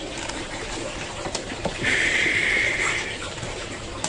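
Handheld hairdryer blowing air at close range onto the damp fabric seat of an office chair, a steady rushing hiss. It grows louder and brighter for about a second a little past one and a half seconds in, with a few light knocks from handling.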